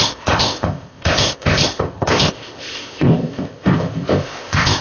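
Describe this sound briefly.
A tongue-and-groove softwood ceiling board is being knocked and fastened onto a boat's frames.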